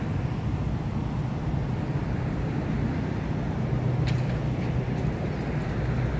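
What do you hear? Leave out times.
Steady low drone of an engine running.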